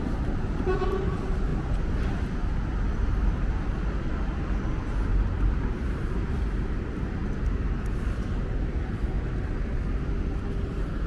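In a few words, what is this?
traffic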